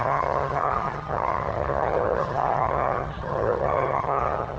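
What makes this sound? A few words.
dogs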